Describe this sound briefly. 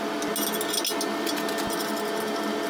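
Scattered metallic clicks, taps and scrapes as a steel rod handle and pin are fitted to a sheet-steel stove body.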